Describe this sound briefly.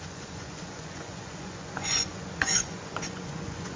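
Vegetables sizzling in a hot oiled pan as they are pre-cooked for a stir-fry.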